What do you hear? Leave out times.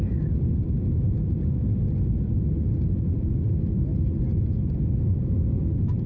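Steady cabin roar inside a Boeing 777-300ER descending to land: a deep rush of airflow and engine noise, with a faint steady hum running through it.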